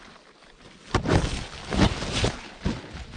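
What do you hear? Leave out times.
Footsteps on the forest floor.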